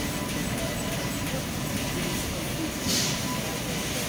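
4 kW fiber laser cutting machine running: a steady mechanical rumble with a faint steady whine, and a short hiss a little over two and a half seconds in.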